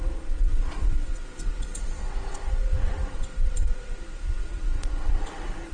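Light, scattered computer mouse and keyboard clicks, about ten, over a low steady rumble from the desk microphone.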